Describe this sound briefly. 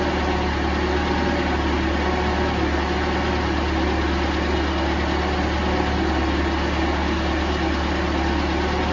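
Replacement 2.5-litre four-cylinder engine in a 2011 Toyota Camry idling steadily on its first start after an engine swap, running smoothly.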